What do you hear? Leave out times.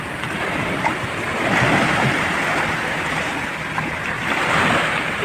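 Small sea waves breaking and washing up over a coral-rubble and sand shore.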